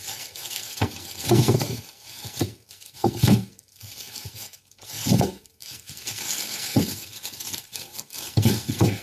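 A thin plastic bag of carrots rustling and crinkling as the carrots are shaken out of it. They tumble into a plastic fridge crisper drawer in a handful of separate knocks.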